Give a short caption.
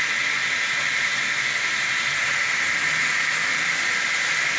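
The DCC sound decoder in an N gauge Fleischmann BR110 electric locomotive model plays its running sound through the small onboard speaker as the model creeps along at very low speed. It is a steady rushing hiss with a few faint steady tones in it.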